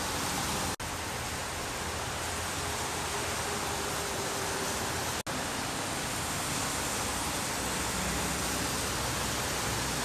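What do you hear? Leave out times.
Steady rushing hiss of heavy rain and tyre spray from traffic on a wet freeway.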